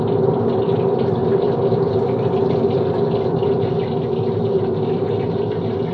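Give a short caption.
Potato fries sizzling steadily as they deep-fry in hot oil in a wok on a gas burner, with a steady hum under the sizzle.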